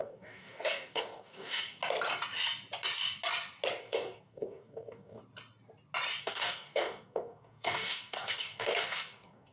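Metal rice pot (kaldero) being knocked and scraped as cooked rice is emptied out of it onto a plate: runs of clanks and scrapes, with a lull about halfway through.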